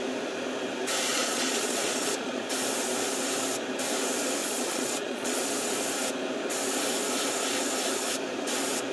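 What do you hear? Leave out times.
Airbrush spraying paint in a run of short hissing bursts of uneven length with brief pauses between them, over a steady low hum.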